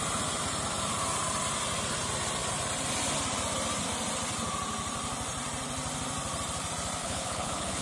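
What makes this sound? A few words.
hand tractor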